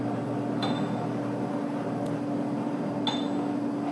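Steady machine hum from the improvised rig turning a concrete pipe for polyurethane casting, with a sharp, briefly ringing metallic clink twice: a little under a second in and again just past three seconds in, a regular knock that comes around with the turning.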